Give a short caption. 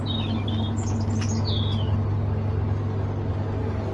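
Steady hum of a glass-door drinks fridge running.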